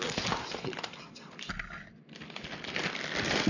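Plastic bag of frozen tater tots crinkling and rustling as it is handled and folded shut, with a short lull about one and a half seconds in and the loudest crinkling near the end.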